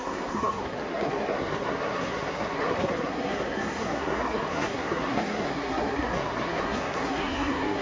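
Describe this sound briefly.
Northern diesel multiple unit running slowly through the station: a steady diesel engine and rail noise.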